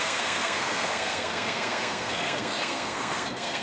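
Cars of a BNSF double-stack intermodal train rolling past, with a steady, loud rumble and clatter of steel wheels on the rails. The sound eases off about three and a half seconds in as the last well car goes by.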